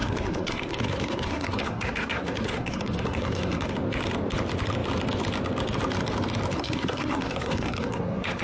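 Fast, continuous typing on a Das Keyboard Model S Professional mechanical keyboard: a dense run of key clicks, broken by short pauses about four seconds in and shortly before the end.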